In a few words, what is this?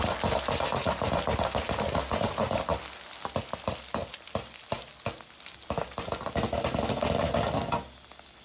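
frying egg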